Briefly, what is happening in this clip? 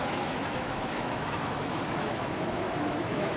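Steady background noise of a large model railway exhibition hall, with a faint murmur of distant voices.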